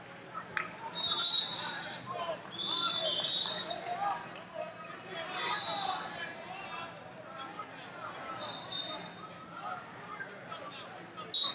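Referee's whistle blowing over crowd chatter in a gym. A loud blast comes about a second in, a few fainter blasts follow, and a loud blast near the end starts the bout again from neutral.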